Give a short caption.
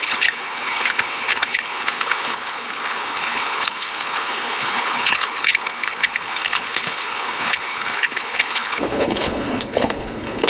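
Plastic housing of a cordless air compressor being handled and fitted back together: irregular clicks, knocks and rattles of hard plastic parts.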